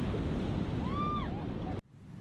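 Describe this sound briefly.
Heavy ocean surf washing and wind buffeting the microphone.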